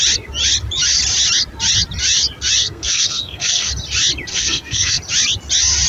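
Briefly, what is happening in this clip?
Bulbul nestlings begging for food.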